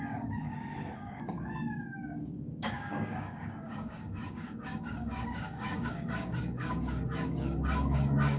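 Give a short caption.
Wire balloon whisk beating pudding mixture in a nonstick pot: a fast, steady run of scraping clicks as the wires strike and rub the pot. Gliding pitched calls are heard in the background now and then.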